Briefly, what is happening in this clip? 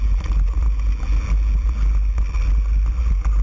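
Heavy wind rumble on the microphone of a mountain bike's handlebar-mounted camera as the bike descends a dirt trail, with steady rattling and knocking of the bike and tyres over the bumps.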